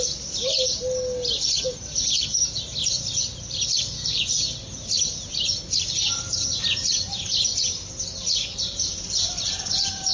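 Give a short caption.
Small birds chirping densely and continuously.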